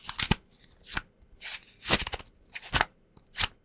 small paper notes
me tossing around and running my fingers through a stack of sticky notes. recorded at my desk.